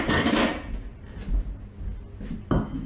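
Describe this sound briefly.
Kitchen crockery and utensils being handled.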